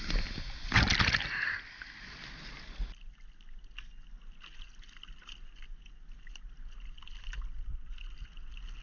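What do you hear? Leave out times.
Whitewater rushing and splashing around a soft-top surfboard during a ride, heard right at the water's surface.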